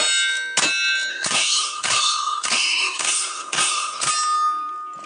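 Rifle, a lever-action, fired rapidly at steel targets: about nine shots a little over half a second apart, each followed by the ringing clang of a hit steel plate. The ringing of the last hit fades out near the end.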